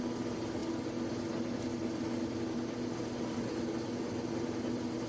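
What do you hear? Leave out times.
Combine harvester running steadily while harvesting wheat, heard from inside the cab: a constant mechanical hum with a few steady engine tones.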